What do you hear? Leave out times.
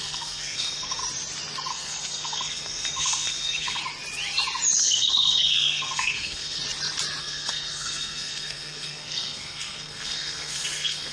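Forest birds calling.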